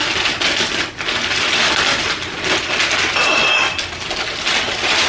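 A plastic gift bag crinkling and rustling steadily as it is opened and a glass bottle is pulled out of it. There is a brief ringing clink of glass about three seconds in.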